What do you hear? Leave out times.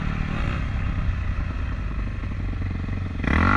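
Dirt bike engine heard from on board, ridden hard: it revs up and drops back over and over as the rider accelerates and shifts, under a steady low wind rumble.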